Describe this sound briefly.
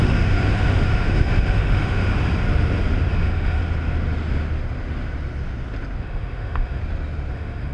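Touring motorcycle riding along a road: the engine running steadily under a rush of wind and road noise.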